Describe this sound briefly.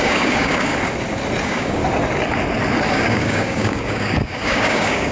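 Wind rushing over the microphone, mixed with a snowboard scraping and sliding over packed snow during a run.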